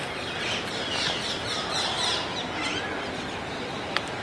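Many birds chirping in quick, high, repeated chirps over a steady outdoor background hiss, with a short tick about four seconds in.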